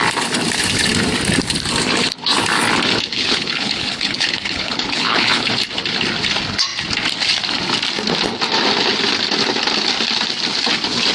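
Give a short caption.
Drum concrete mixer turning, with a crumbly cinder-block mix of slag, ash, sand and cement tumbling inside it: a steady, dense gritty crackling and rattling.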